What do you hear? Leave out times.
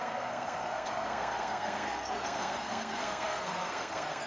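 Orion VII city buses: first one pulls away with a steady engine hum.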